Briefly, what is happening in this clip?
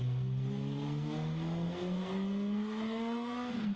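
Honda CB1000R's inline-four engine on a dynamometer, heard through a Scorpion Serket Parallel slip-on exhaust idling and blipped sharply several times.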